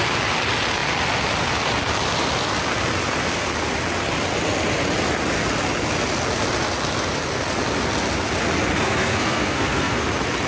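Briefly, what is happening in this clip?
Long strings of firecrackers going off in a dense, unbroken crackle.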